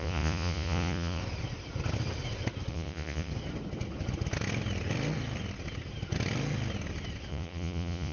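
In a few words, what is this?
motorcycle engine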